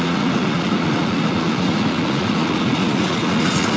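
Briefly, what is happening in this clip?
Freight train of open high-sided goods wagons rolling steadily past at close range, wheels clattering over the rail joints.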